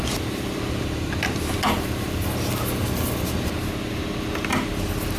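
A few sharp plastic-and-metal clicks as a screwdriver and the lock's plastic cover are handled on a door lock: two close together about one and a half to two seconds in, one more near the end. They sit over a steady low hum.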